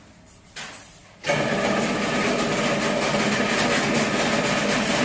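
Chain-link fence-making machine running: a loud, steady mechanical clatter with a hum that starts abruptly about a second in.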